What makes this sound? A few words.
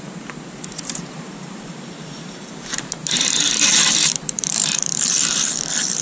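fishing reel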